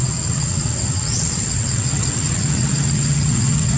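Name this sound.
engine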